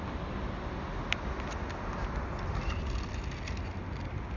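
Steady low outdoor rumble with an even haze of noise, and a few light clicks and taps scattered through, the sharpest about a second in.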